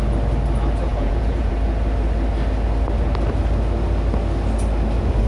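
Steady low rumble of a city bus's engine and running gear, heard from inside the cabin, with a few faint rattling ticks and a brief louder surge of rumble near the end.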